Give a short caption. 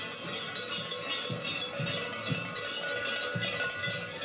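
Large cowbells on a kurent's sheepskin costume clanging continuously as he walks, a dense jangle of many ringing metal tones.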